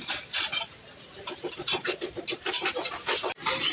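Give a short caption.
Quick, irregular clicks and taps at a moderate level.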